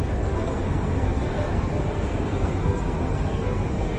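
Steady low rumble of harbour ambience, with no single event standing out.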